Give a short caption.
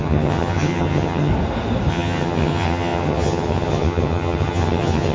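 Tokyo Metro Marunouchi Line subway train moving along the platform, its electric traction motors whining in tones that slide up and down, over a steady rumble and repeated clicking of wheels on the track.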